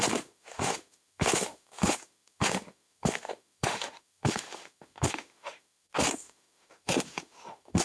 Sound effects > Other
Incredibly crunchy sounding earthy footsteps, completely for use both personal and commercial! (altho i have my doubts that any credible company would use a sound from me lol) Fun fact!
gravel, walking, earth, brush, trail, steps, crunchy, grass, walk, fake, crunch, foley, dirt, step, footsteps, boots